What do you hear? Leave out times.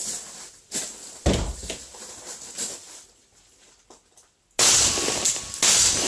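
Short-barrelled AK-205 (5.45 mm, 7N6 cartridge) firing through a TGP-A suppressor.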